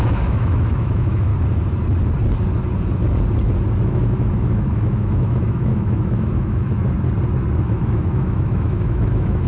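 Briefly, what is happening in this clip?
Car driving on a highway, heard from inside the cabin: a steady low rumble of road and engine noise.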